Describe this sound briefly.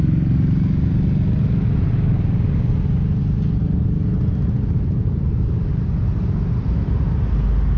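Several motorcycles running at low speed just ahead in slow traffic, a steady low engine sound.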